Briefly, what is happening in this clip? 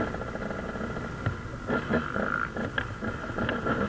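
Scattered clicks and faint muffled sounds.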